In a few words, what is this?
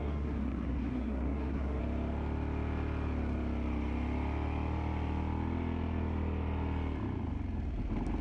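ATV engine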